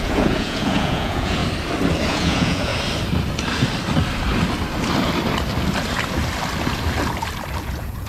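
Loaded plastic Crescent sit-on-top kayak being pushed over sand, its hull scraping and dragging, with steady wind noise on the microphone; the scraping eases off briefly about seven and a half seconds in.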